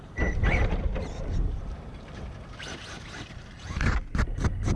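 Radio-controlled car driving, its motor whining in a short burst early on, over a steady low rumble of wind on the microphone. A quick run of sharp clicks or knocks comes about four seconds in.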